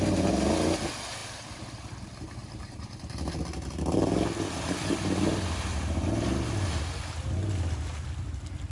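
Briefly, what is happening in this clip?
Side-by-side UTV engine revving hard as the machine churns through a deep mud and water hole.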